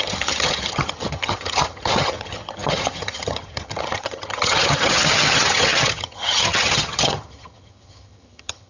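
Individually wrapped snack packets, Orion Custard cakes in crinkly plastic-foil wrappers, crinkling and rattling as they are tipped out of their box onto a pile of other wrapped snacks. There is a dense rush of crinkling in the middle, then a few last clicks before it stops.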